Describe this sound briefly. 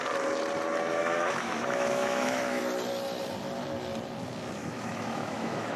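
Classic racing motorcycles' engines running hard as the bikes pass one after another, the engine pitch rising and falling several times.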